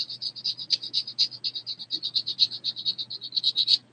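Sandpaper wrapped around a fingertip rubbing a small dried papier-mâché figure: quick, light back-and-forth sanding strokes, about nine a second, that stop about four seconds in.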